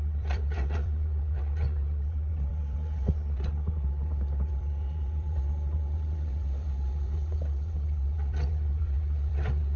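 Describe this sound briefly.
Hitachi Zaxis 110 MF excavator's diesel engine running steadily under digging load, a deep rumble with a hydraulic whine that comes and goes. A few sharp clanks sound now and then as the bucket works the trench.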